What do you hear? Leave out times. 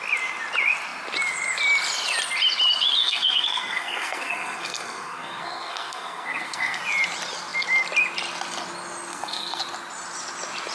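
Boxer dog gnawing and crunching a whole cucumber.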